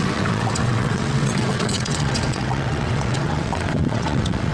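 Toyota car engine idling steadily, heard from inside the cabin, with small clicks and rattles over it.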